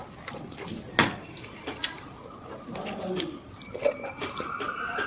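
Hand-eating sounds: fingers mixing rice with fish curry on a plate, with soft wet squishing and a few sharp clicks, the loudest at the start and another about a second in.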